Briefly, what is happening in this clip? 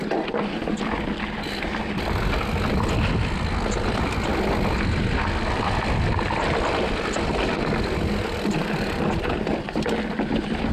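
Mountain bike rolling over rocky dirt singletrack: continuous tyre noise and bike rattle, with frequent knocks and clatters as the wheels hit rocks.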